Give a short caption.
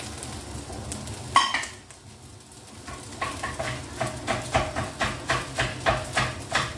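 Egg fried rice frying in a wok with a steady faint sizzle over a low hum.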